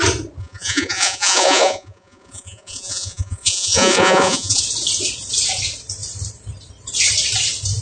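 Kitchen tap running into a stainless steel sink as produce is rinsed under it, a steady hiss with a short break partway. Short knocks of items handled at the sink come first, and a louder clatter about three and a half seconds in.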